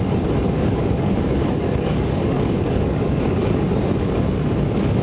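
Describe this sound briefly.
Cabin noise inside an Embraer E175 on its takeoff roll: the jet's two General Electric CF34-8E turbofans running at takeoff power with the roll of the wheels, a steady, even noise heard from a window seat beside the wing.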